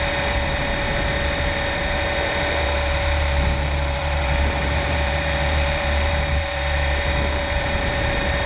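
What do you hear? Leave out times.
Align T-Rex 700E electric RC helicopter in flight, heard from a camera mounted on it: the electric motor and drivetrain whine steadily with the rotor running, over a low rumble that comes and goes.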